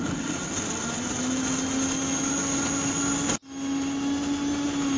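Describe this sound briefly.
Electric mixer grinder running with its steel jar, dry-grinding chili, onion, garlic, ginger and spices into a paste without water.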